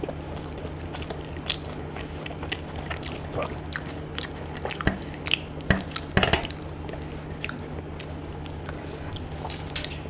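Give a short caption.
Close-miked eating by hand: chewing and biting into fried pakodas and crisp papad.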